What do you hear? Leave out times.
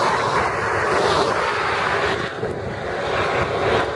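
A car passing close by on the highway: its tyre and engine noise swells, peaks as it goes by, and fades.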